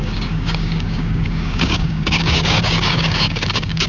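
Frost being scraped off a car windshield with the end of a can, in repeated scratchy strokes that are thickest in the second half. A car engine hums steadily underneath.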